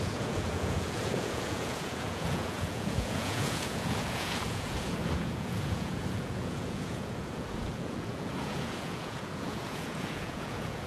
storm sea close
Heavy wind recorded at the coast of western Norway